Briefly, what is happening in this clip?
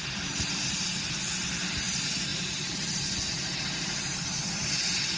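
Airbus H145 helicopter's twin turboshaft engines running steadily on the ground before lift-off.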